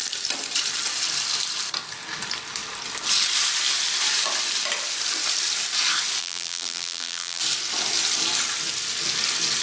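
Boiled amla (Indian gooseberry) pieces sizzling as they go into hot oil with spluttered mustard seeds and turmeric, stirred with a steel ladle. The sizzle grows louder about three seconds in and stays steady.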